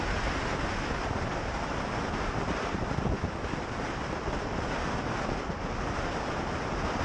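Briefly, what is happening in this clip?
Wind rushing over the microphone of a helmet camera on a moving motorcycle, a steady, loud wash of noise with no clear engine note standing out.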